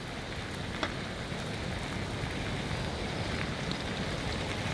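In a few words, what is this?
sizzling meat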